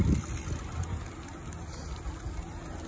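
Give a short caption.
Wind buffeting the microphone and bicycle tyres rolling on a concrete road.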